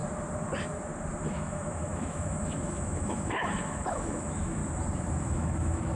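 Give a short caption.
A small dog barking in sharp single yelps.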